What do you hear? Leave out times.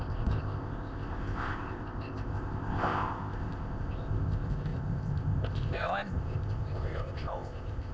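Steady road and engine noise inside a moving car's cabin at about 35 mph, with a muffled, unintelligible voice underneath.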